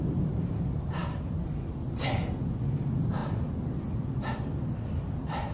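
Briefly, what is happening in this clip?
A man breathing hard and heavily while doing bodyweight squats.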